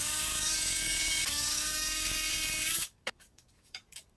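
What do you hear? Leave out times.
Electric drill motor whining in trigger-pulled runs.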